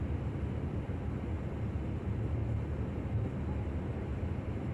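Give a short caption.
Car driving on wet pavement, heard from inside the cabin: a steady low rumble of engine and tyres with a hiss of road noise above it.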